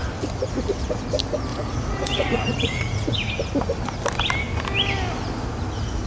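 Chickens clucking in short, repeated low notes, with a run of quick higher-pitched chirps in the middle.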